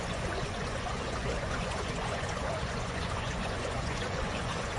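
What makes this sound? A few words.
stream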